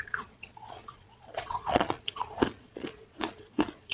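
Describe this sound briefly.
Close-miked eating: a person biting and crunching hard, brittle pieces, with irregular crisp crackles and chewing.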